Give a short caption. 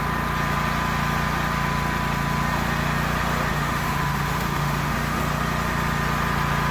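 Rayco RG 1625 stump grinder running steadily, its engine and spinning cutter wheel making an even hum with a high whine.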